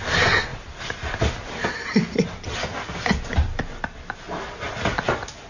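Keeshond scrabbling at a sofa as it struggles to climb up: faint rubbing and scuffing of paws and fur on the upholstery, with a few short, soft vocal sounds near the middle.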